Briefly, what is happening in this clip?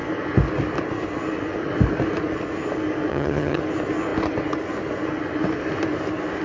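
Robot vacuum cleaner running with a steady hum from its motor and brushes.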